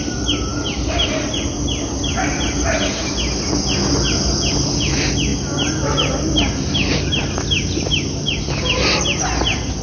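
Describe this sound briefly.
Rural outdoor morning ambience.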